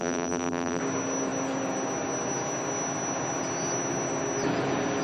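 Steady hum of a heavy transporter vehicle's engine running, with a constant high-pitched whine over it and a slight step up in level near the end.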